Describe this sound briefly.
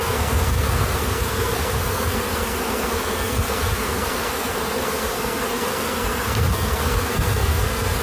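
Honeybees humming steadily around an opened hive whose frames are being worked.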